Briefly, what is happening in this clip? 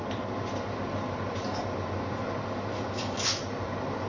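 Small kitchen knife peeling and scraping the dry papery skin off an onion: faint scratching.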